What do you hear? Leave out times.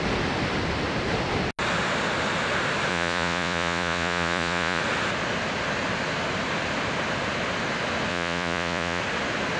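Saala waterfall's water rushing steadily down its cascade as an even, full roar of falling water.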